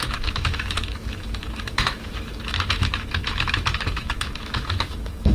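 Typing on a computer keyboard: quick runs of keystrokes, with one sharper key click about one and a half seconds in and a dull thump near the end.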